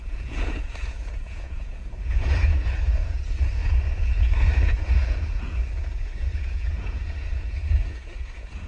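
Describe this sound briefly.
Wind rumbling on a GoPro's microphone while riding downhill, over the hiss and scrape of a snowboard sliding on packed snow. The rumble rises and falls in loudness.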